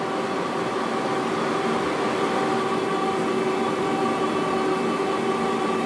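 Steady running noise of a moving vehicle, fading in, with a few faint steady hum tones over it.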